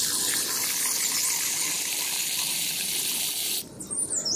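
Water running from a tap into a plastic cup of water spinach seeds, splashing steadily as the seeds are rinsed. The flow cuts off suddenly about four seconds in as the tap is closed, leaving a bird chirping.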